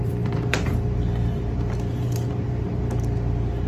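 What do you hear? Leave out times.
A few light clicks and taps as a fencing body cord is handled and plugged in.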